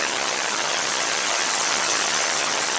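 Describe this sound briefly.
Ocean surf breaking and washing up a beach.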